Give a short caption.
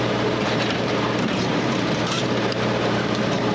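Diesel engine of a tracked mobile screening plant running steadily as the machine crawls on its tracks.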